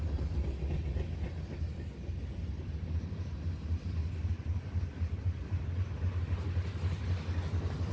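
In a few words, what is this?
freight train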